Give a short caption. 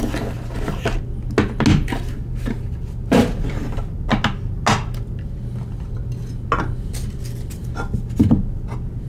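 Trading cards in hard plastic holders being handled and set down on a table: scattered sharp clicks and taps.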